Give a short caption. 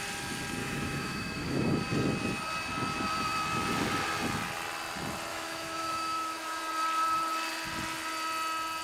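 Large scale radio-controlled Westland Lynx HMA Mk8 helicopter in flight: a steady high whine from its drive over the beat of the rotor blades.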